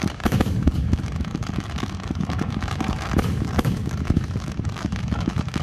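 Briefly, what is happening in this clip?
Professional fireworks display: comets and aerial shells launching and bursting in a dense, continuous barrage of crackling and bangs.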